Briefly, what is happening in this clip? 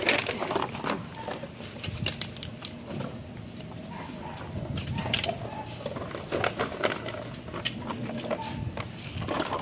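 Belgian Malinois puppies chewing and crushing empty plastic water bottles.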